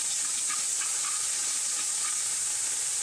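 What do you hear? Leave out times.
Curry paste sizzling in hot oil in a metal wok, with a metal ladle stirring and scraping the pan.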